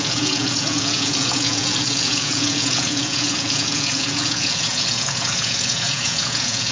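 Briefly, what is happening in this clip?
Bathroom sink faucet running steadily, a stream of water pouring into the basin.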